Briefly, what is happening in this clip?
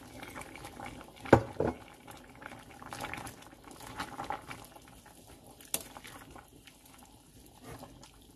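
Soup boiling in a stainless steel pot, a steady bubbling, while a wooden spoon stirs and clinks against the pot.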